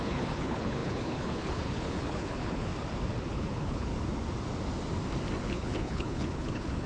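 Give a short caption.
Wind buffeting the microphone over steady breaking ocean surf.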